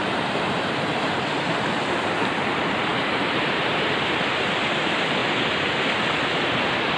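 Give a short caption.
Mountain stream rushing over rocks, a steady even rush of water.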